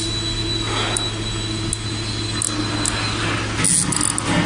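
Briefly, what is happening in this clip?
Hand tapping a thread into the steel back plate of an air compressor with a 1/2-inch tap.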